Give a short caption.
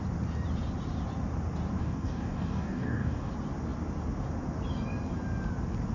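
Stray cats crunching dry kibble close to the microphone.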